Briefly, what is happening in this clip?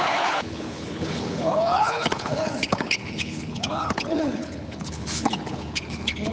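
Tennis rally.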